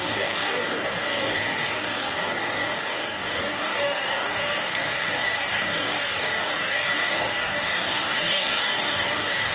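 Boeing 747's four jet engines running with a steady whine as the jumbo rolls slowly on the runway, growing slightly louder.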